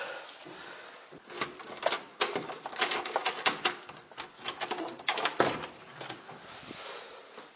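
A run of clicks, knocks and rustling from things being handled, busiest between about one and a half and five and a half seconds in, then dying down.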